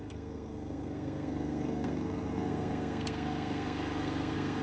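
Generator engine running steadily, a little louder from about a second in, with a sharp click at the start and another about two and a half seconds in.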